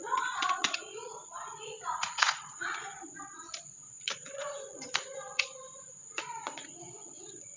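Metal and plastic parts of a motorised sprayer's water pump clicking and knocking against each other as they are handled and fitted back together, a dozen or so sharp clicks at irregular intervals.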